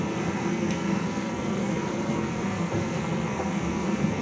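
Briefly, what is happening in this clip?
Steady background hum and hiss, heard through a camcorder re-recording of a TV's speaker, with a couple of faint ticks.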